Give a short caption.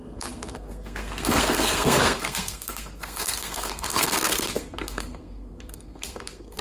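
Plastic snack packets crinkling as they are handled and laid out one after another, in irregular bursts with short pauses between them.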